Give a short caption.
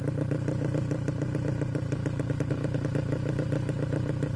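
A modified underbone (bebek) motorcycle engine with a Gordon's racing exhaust idles steadily and loudly, with a quick, even exhaust beat and no revving.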